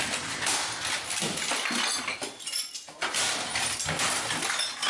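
Irregular bangs and clattering of things on a desk being struck and knocked over, with glassy clinking like bottles.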